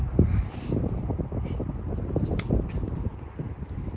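Low, irregular rumble of wind buffeting and handling noise on a phone microphone as the phone is swung round, with a few faint clicks.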